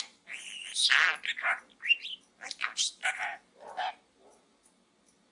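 Budgerigar chattering: a quick run of varied squeaks, chirps and warbled notes, some gliding up or down in pitch, stopping about four seconds in.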